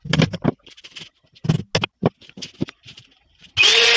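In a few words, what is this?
rotary tool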